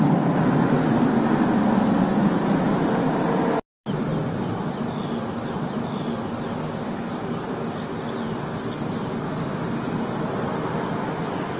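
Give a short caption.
Airbus A320 jet engines at takeoff power.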